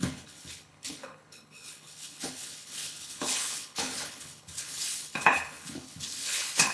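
Honey-cake dough being pressed flat by hand, then rolled out with a wooden rolling pin on floured baking parchment: irregular knocks and rustling of the paper.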